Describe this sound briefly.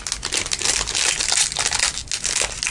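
Foil trading-card pack wrappers being torn open and crinkled by hand: irregular crackling and rustling.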